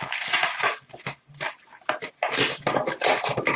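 Paper and cardboard rustling as a hockey card box is opened and its card packs are taken out and set down. A rustle comes early, then a busy run of short crinkles and taps from about halfway through.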